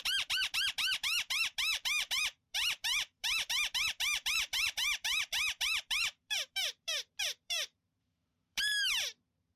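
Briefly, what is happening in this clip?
Crakes calling in a loud lure recording: rapid runs of harsh, falling notes, often several birds overlapping in a dense chatter, broken by a few short silences.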